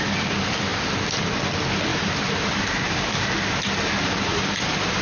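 Steady hiss of rain falling, with a few short clicks of chewing.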